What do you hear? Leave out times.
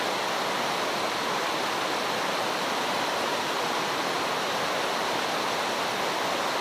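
Mountain stream rushing over and between boulders in shallow rapids: a steady, even rush of water.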